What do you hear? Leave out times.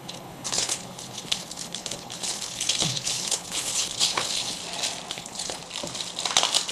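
Cigarette carton packaging being unwrapped by hand.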